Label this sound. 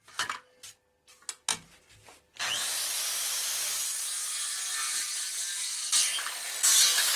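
circular saw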